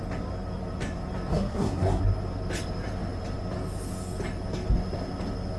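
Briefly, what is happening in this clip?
Passenger train running along the track, heard from aboard a coach.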